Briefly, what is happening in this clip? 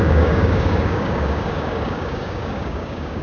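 Tram rumbling away into the distance.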